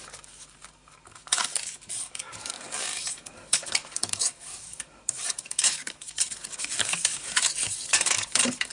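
A square of craft paper being folded diagonally and creased flat: irregular rustles and short scrapes of paper, partly pressed along the fold with a bone folder.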